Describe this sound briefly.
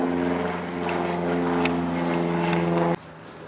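A motor engine running steadily close by, a hum of several held pitches.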